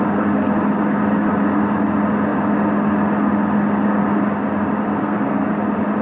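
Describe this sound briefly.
A steady droning hum with an even hiss beneath it, constant and without any beat or rhythm.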